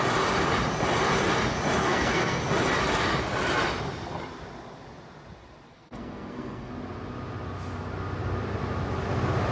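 A TransPennine Express passenger train passes over the level crossing at speed: a loud, pulsing rush of wheel and rail noise that fades away as it goes. About five and a half seconds in, after a break, the engine of a GBRf Class 66 diesel locomotive rises steadily as it approaches.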